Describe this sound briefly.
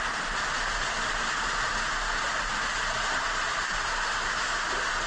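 Creek water cascading down a narrow rock chute into a pool: a steady, even rushing.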